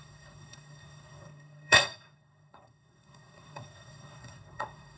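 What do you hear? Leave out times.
Wire whisk stirring a thick, crumbly semolina dough in a ceramic bowl, with irregular scraping and clinking of the metal against the bowl.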